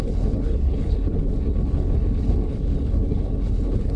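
Diesel multiple unit running, heard from inside the carriage as a steady low rumble, with a few faint clicks.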